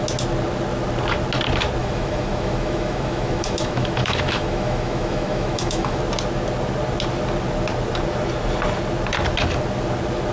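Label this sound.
computer keyboard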